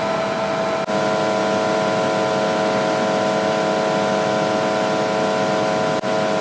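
Steady electrical hum made of several high, even tones over a faint hiss, dropping out briefly twice.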